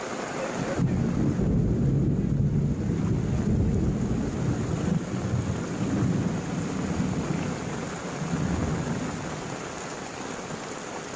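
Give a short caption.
Heavy tropical rain pouring steadily onto tiled roofs, foliage and ground.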